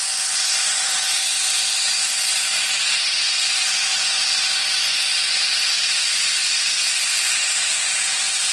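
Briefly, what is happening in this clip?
MD 902 Explorer helicopter's turbine engines running steadily on the ground: a loud, even hissing rush with one constant whining tone.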